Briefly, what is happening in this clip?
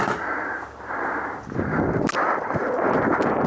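Heavy, muffled breathing in uneven gusts, with three sharp pops of paintball markers firing.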